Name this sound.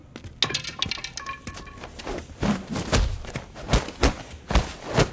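punches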